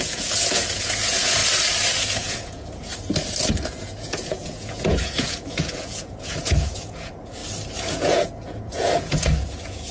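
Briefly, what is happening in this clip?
Unboxing handling.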